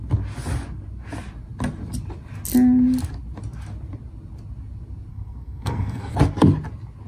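Cardboard boxes shuffled on a table, then a box cutter scraping and clicking as it slices through the paper seal on a cardboard box, about five and a half seconds in.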